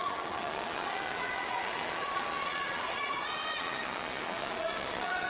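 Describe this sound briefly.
Crowd of spectators and teammates shouting and cheering on the swimmers in a race, many high-pitched voices overlapping, with water splashing beneath.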